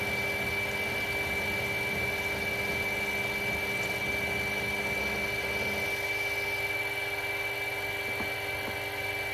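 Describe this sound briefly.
Mini milling machine running, its motor and spindle giving a steady whine while an end mill cuts a metal plate.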